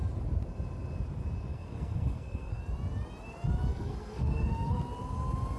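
Daedong GS100 electric scooter accelerating: a whine that climbs steadily in pitch from about halfway through. Heavy wind buffeting on the microphone runs underneath.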